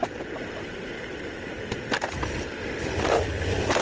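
Bobcat mini excavator running under load as its bucket smashes through a wooden garage front, with several sharp cracks of splintering boards, the loudest about three seconds in.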